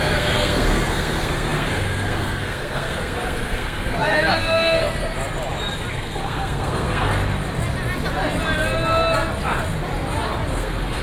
Zhongshan Rd., 苗栗縣後龍鎮 - Walking in the market
Traffic sound, Market sound